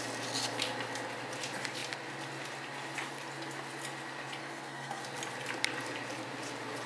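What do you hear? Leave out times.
Several puppies eating from plastic bowls, making a steady run of small wet chewing and lapping noises with scattered light clicks, over a low steady hum.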